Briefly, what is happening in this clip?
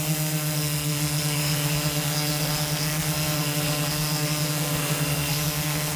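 A small camera drone's motors and propellers whine steadily, close to the onboard microphone.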